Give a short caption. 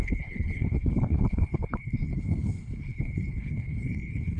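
A steady, unbroken high-pitched chorus of night-calling frogs and insects in a wet field, over the low rumbling and sloshing of someone wading through mud and water with the phone close to the body.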